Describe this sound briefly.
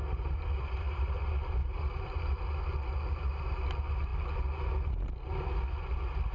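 Steady, loud wind rush buffeting a GoPro's microphone on a fast downhill bicycle descent, a deep rumble with hiss above it.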